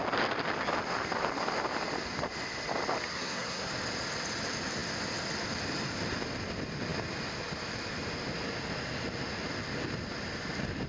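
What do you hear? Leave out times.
Wind rushing over the microphone of a moving motor scooter, with the scooter's engine and tyre noise running underneath.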